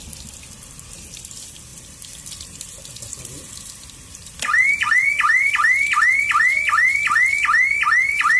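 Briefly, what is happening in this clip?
Tap water splashing over a plastic outdoor alarm box.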